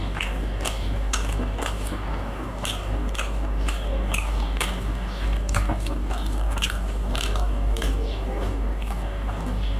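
Close-miked eating sounds of rice and mutton liver curry eaten by hand: irregular wet clicks and smacks of chewing, about one or two a second, over a steady low hum.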